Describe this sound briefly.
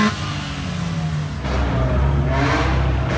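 Performance car engines revving hard again and again, the pitch climbing and falling, with sharp exhaust pops and cracks between revs.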